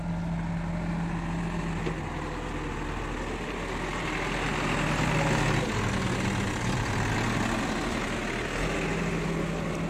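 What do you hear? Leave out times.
Diesel engine of an L&T-Case backhoe loader running steadily as the machine wades through shallow water.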